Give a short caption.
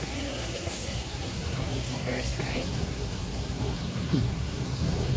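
Outdoor background.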